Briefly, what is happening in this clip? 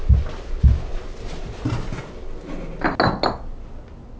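Empty green glass soju bottles clinking against each other in a cardboard box as one is lifted out.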